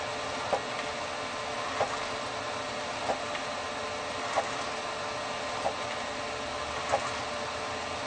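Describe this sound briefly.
ENCAD NovaJet 750 wide-format inkjet printer printing: a steady mechanical whirr.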